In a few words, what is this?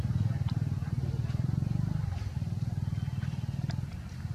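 engine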